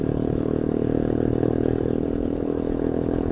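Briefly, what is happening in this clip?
Honda CB150R's single-cylinder engine running at riding speed, with wind noise on the microphone.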